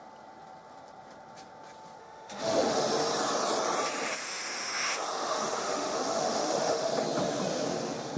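Workshop vacuum cleaner (hoover) switching on about two and a half seconds in and sucking metal swarf out of a freshly milled pocket, chips rattling into the nozzle, then switching off shortly before the end. A faint steady hum comes before it.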